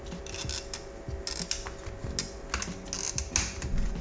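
Irregular plastic clicks and light scraping as hands handle a dismantled car instrument cluster on a workbench, with a louder knock about four seconds in.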